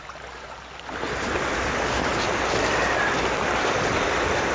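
Shallow stream running over stones in a riffle: a steady rush of water that comes in suddenly about half a second in, after a faint stretch with a few small clicks.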